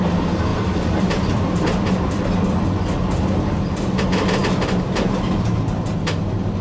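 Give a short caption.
Tosaden streetcar running, heard from inside the car: a steady low hum with scattered clicks and rattles.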